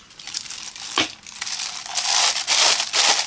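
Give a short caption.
Clear plastic packaging bag crinkling and rustling as it is handled and worked off a plastic egg cooker, with many small sharp crackles and knocks.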